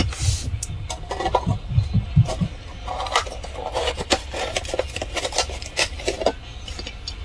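Light handling sounds of a small die-cast model car: scattered sharp clicks and taps as the metal car and fingers touch the tabletop, with a soft rubbing rumble early on.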